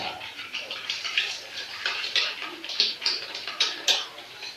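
A spoon clicking and scraping against a mixing bowl in quick, irregular strokes as pancake batter is stirred.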